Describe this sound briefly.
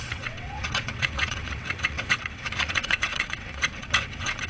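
Inside a moving fire engine's cab: a steady low engine drone with constant rattling and clicking of the cab.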